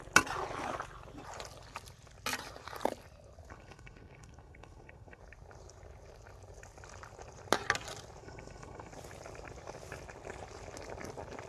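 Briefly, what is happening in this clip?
Catfish and greens simmering in a steel wok, the liquid bubbling, while a utensil stirs them in and knocks sharply against the pan about a dozen times.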